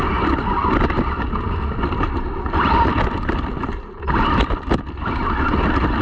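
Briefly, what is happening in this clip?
RC monster truck's motor and drivetrain whining steadily while its knobby tyres rumble over asphalt and dry grass, heard from on board the truck.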